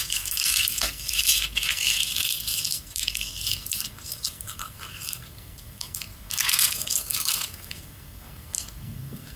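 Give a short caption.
Plastic piping bags crinkling and crackling as they are squeezed, pressing glitter slime out onto a slab of clear slime.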